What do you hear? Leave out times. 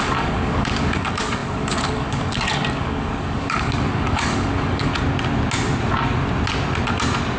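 Irregular sharp metallic clicks and clinks of small metal gun parts being handled on a workbench, over a steady low hum.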